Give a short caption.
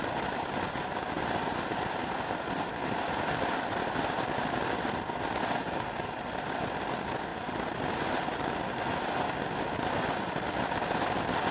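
Motor scooter cruising at steady highway speed: a steady mix of engine drone and wind and road rush heard from the rider's seat, with no changes in pace.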